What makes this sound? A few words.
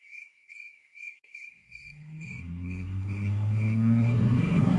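cricket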